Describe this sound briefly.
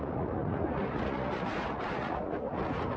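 Storm wind blasting straight into a camera microphone with no windscreen: a loud, continuous rumbling roar that sets in abruptly a moment in, as the wind protection comes off.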